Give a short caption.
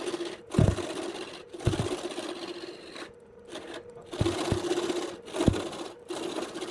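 Wood lathe spinning a glued-up block cylinder, with a turning tool cutting it.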